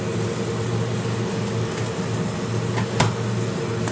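A spatula stirs and tosses pancit bihon rice noodles in a metal pan over a steady hum and hiss. Near the end the spatula strikes the pan in one sharp click.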